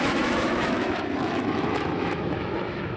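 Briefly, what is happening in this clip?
Jet noise from a flypast by a RAAF F-35A Lightning II's Pratt & Whitney F135 turbofan: a loud, steady rumble with a hiss whose pitch sweeps up and down as the jet passes and moves away.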